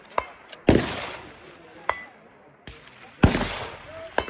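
Two shots from a scoped bolt-action precision rifle fired prone off a bipod, about two and a half seconds apart, each with a short echo. Fainter sharp cracks come in between the shots.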